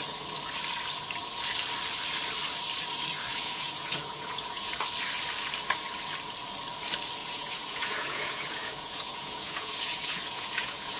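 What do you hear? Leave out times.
Kitchen faucet running steadily into a stainless steel colander of raw chicken wings, water splashing as hands rinse and turn the wings, with a few faint clicks.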